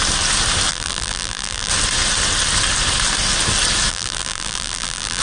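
Lobster tail pieces in their shells frying in butter with shallots and garlic in a sauté pan: a steady sizzling hiss with scattered small crackles.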